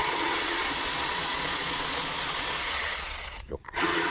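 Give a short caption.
Milwaukee M12 cordless ratchet spinning out the half-inch bolts of a motorcycle exhaust hanger bracket. A few light clicks come as the socket is fitted.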